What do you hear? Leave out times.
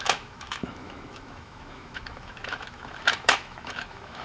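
Light plastic clicks and rattles from toy train cars and couplings on plastic track.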